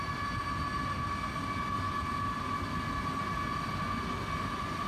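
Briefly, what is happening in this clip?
Train pulling away from a station, heard from inside the carriage: a steady low rumble of running gear, with a motor whine that slowly rises in pitch as the train gathers speed.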